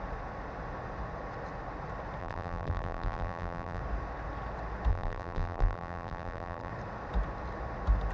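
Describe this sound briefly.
Computer keyboard keys tapped in irregular short runs, over a steady background hiss with a faint, steady high-pitched tone.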